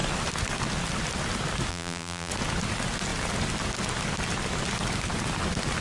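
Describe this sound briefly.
Steady rain ambience with a fireplace crackling in it: an even hiss of rain with sharp pops scattered at irregular moments.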